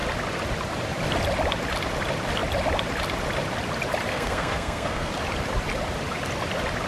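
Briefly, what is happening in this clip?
Small waves lapping steadily on a stony lake shore, a constant watery wash with faint scattered splashes.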